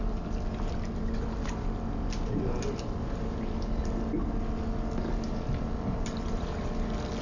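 A fishing boat's engine running steadily, with water noise around the hull. A few sharp clicks come through here and there.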